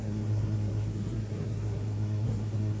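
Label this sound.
engine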